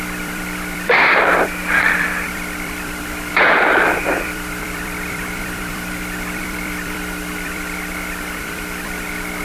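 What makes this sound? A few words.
radio link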